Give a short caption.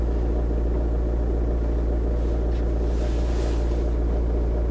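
Skoda Octavia Mk2's engine idling steadily, heard from inside the cabin as an even low rumble.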